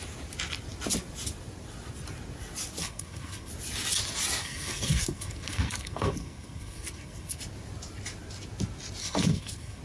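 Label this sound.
handling noise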